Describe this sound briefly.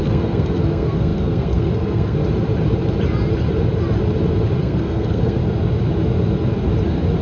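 Steady low roar inside a Boeing 777-300ER's cabin, heard from a window seat beside the wing: airflow and the GE90-115B engines during the descent.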